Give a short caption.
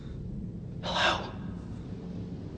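A person's breathy gasps.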